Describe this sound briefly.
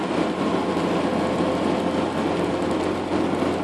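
Steady road and engine noise heard from inside a moving vehicle's cabin.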